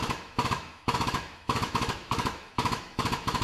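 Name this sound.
frame machine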